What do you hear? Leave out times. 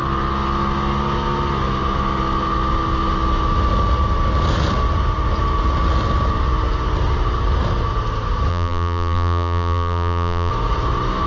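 A vehicle engine revving up under way.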